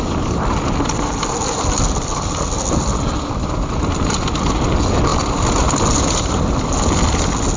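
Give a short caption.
Mountain bike running fast down a dirt trail: a continuous muffled rumble of tyres on dirt, broken by frequent knocks and rattles from the bike over bumps.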